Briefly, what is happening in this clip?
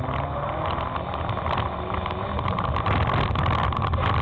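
Dirt-track race car's engine running hard under load, heard from inside the car, its pitch rising and falling as the driver accelerates and lifts through the corners.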